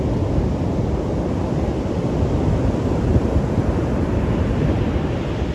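Heavy ocean surf breaking and washing up the beach, a steady rush of noise, with wind buffeting the microphone.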